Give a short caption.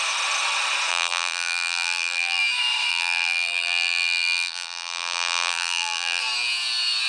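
Makita 9565HZ1 1100 W angle grinder running at speed and cutting into a metal bar, its disc shrieking against the steel. Its motor note sinks each time the disc is pressed into the cut and recovers between passes, about half a dozen times.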